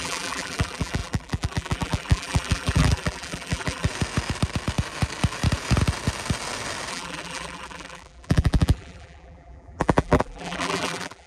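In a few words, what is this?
firework cake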